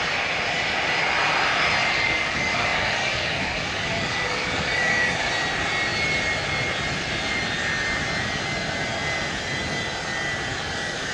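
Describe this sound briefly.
Boeing C-32A (757-200) with two Pratt & Whitney PW2040 turbofans running at low taxi power as the jet lines up on the runway. A steady jet rumble carries high whining tones that drift slightly in pitch.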